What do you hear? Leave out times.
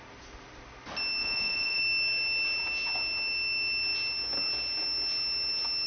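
Buzzer on a PIC16F877A keypad door-lock board sounding one continuous high-pitched alarm tone. The tone signals a wrong code entered at the keypad.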